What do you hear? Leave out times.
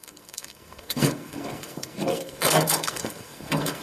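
Rustling, crackling and scraping as kindling is worked into a small portable wood stove and lit.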